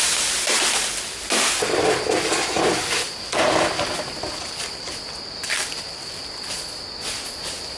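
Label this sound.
woodworking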